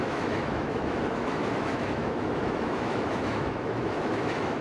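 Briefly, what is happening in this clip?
New York City subway R train running past the platform and pulling away: a steady rumble of wheels on rail with repeated clacks over the rail joints.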